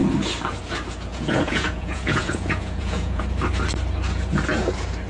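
A dog panting and snuffling faintly with small whimpers as it noses at a spiky object in the snow. A single sharp click about four seconds in.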